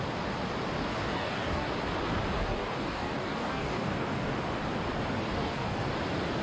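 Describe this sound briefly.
Loud, steady rush of river whitewater from a wide waterfall and its rapids.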